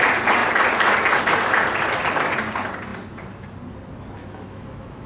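Audience applauding in a hall, the clapping fading out about three seconds in.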